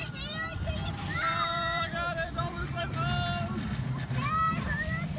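Riders on a small roller coaster letting out repeated high-pitched yells and screams, with no clear words, over the steady low rumble of the coaster train running along its track.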